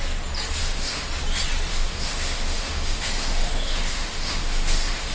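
Small birds chirping: short, high chirps, many falling in pitch, come irregularly a few times a second over a steady low hum.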